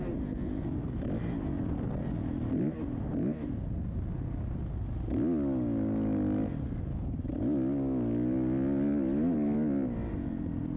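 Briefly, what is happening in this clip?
Motocross dirt bike engines revving up and down, their pitch rising and falling over and over.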